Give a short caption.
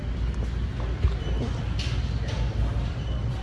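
Handling noise from a hand-held phone as its holder walks: a steady low rumble with scattered faint knocks. Faint voices sound in the background.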